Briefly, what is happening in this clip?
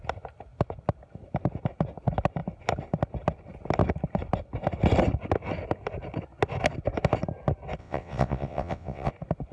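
Footsteps walking along a dirt path.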